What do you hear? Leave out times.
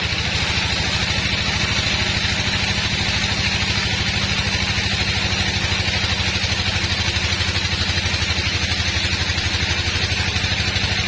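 Band sawmill running steadily as its blade cuts through a large log, with a constant low engine-like hum under the hiss of the cut.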